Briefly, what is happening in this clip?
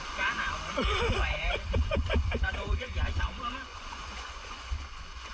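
People talking over splashing water as a freshly caught grouper is rinsed and cleaned by hand, with a steady low rumble underneath.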